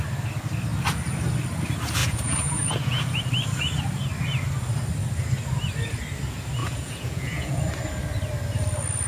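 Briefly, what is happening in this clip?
Birds calling now and then, faint.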